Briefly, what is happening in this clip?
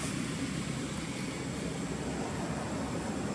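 Steady low background rumble with a faint hiss, unbroken and without any distinct event.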